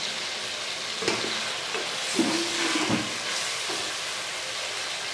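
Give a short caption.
Chicken, onion and tomato sizzling as they fry in oil in a kadhai.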